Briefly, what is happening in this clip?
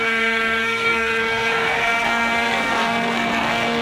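Beta 1400 model aircraft's motor and propeller heard through its onboard camera: a loud, steady drone held at one pitch over a rough rush of noise.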